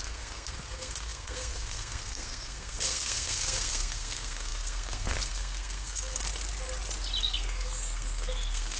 Soundscapes > Nature
Neige Villy voisinage
A snowy morning, some snow falling from branch trees, the neighbours' dog is barking from their house, birds singing (doves, crows...), a little water stream in the background. A couple of trucks passing. Une matinée de neige, des paquets de neige chutent des arbres, un chien aboie depuis une maison voisine, des oiseaux chantent, un ruisseau coule, des véhicules passent. (recorded at high gain, EM272 AB stereo, march 2025, Bourgogne, France)